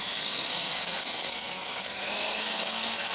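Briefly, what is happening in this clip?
Electric drill running continuously as its bit bores through a strip of cardboard.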